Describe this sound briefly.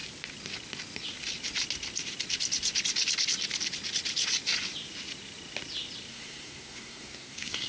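Shattered 9H glass screen protector crackling and ticking under fingers pressing and rubbing over it.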